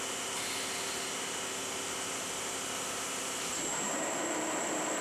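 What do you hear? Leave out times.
1969 Lucas 441B-72 horizontal boring mill running, a steady machine hum with several fixed whining tones.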